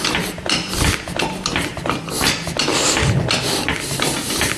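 Red hydraulic trolley jack pumped by its long handle, giving scattered clicks and rubbing scrapes from the pump mechanism as it raises a heavy car.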